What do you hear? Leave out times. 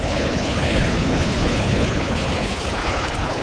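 Black Sea waves breaking onto a pebble beach and washing up over the shingle.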